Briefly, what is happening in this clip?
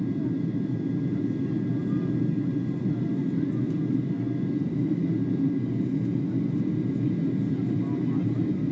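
Jet airliner cabin noise in flight: the steady low rumble of the engines and rushing air, with a faint steady high whine over it.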